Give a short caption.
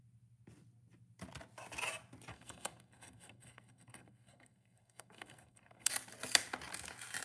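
The packaging of a Pokémon card collection box being handled and torn open.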